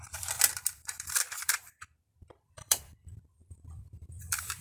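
Plastic clicks and rattles of a cassette tape being taken out of the open cassette door of an Aiwa CSD-ES340 boombox. A sharp snap about three seconds in is the door being pushed shut, over a steady low hum.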